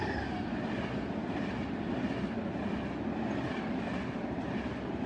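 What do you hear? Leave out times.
Locomotive-hauled Intercity Notte passenger train passing at speed.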